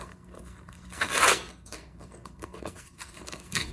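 Packing material rustling and crinkling as it is handled and pulled from a wallet's pockets, with light clicks of handling. There is a louder rustle about one and a half seconds in and a shorter one near the end.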